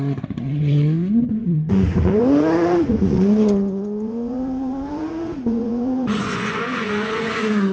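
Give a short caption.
Rally cars at speed on a gravel stage, several passes cut together: engines revving hard, pitch climbing and dropping with each gear change and lift, with tyres scrabbling on loose gravel.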